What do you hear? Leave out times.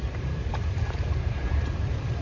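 Outdoor riverbank ambience dominated by wind buffeting the microphone, a steady low rumble that rises and falls, with a few faint clicks.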